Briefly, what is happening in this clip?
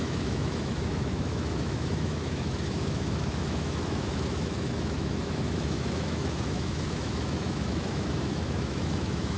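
A B-17's Wright R-1820 Cyclone nine-cylinder radial engines idling on the ground with a steady, even drone and propeller thrum.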